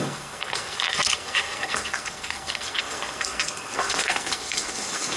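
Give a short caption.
Footsteps crunching and scuffing over debris on a derelict building's floor.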